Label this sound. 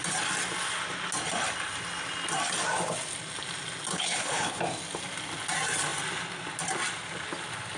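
stirring pan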